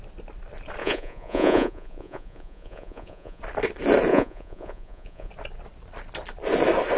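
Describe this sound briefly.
Close-miked eating of cream pasta with spaghetti and glass noodles.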